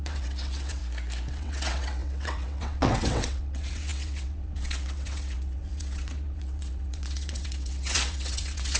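Foil trading-card pack wrappers crinkling as the packs are handled and torn open: a few short bursts of crinkling and tearing, the sharpest near the end. A steady low hum lies underneath.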